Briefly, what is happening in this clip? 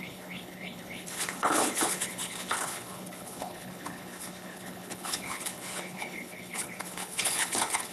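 Light laser-cut balsa and plywood model-aircraft parts clattering and clicking against each other and the table as they are handled and pressed together, in irregular spells of rattling.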